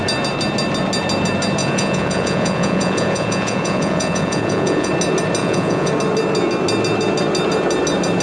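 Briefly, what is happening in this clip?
Level-crossing warning bells ringing rapidly and steadily while a miniature park train carrying riders rumbles past on the track.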